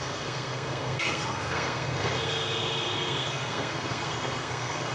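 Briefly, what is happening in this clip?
Steady hiss of a gas burner under a steel pot of simmering milk tea.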